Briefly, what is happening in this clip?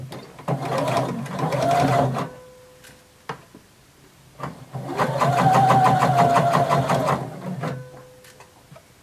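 Computerized sewing machine sewing a long basting stitch along a skirt side seam in four runs.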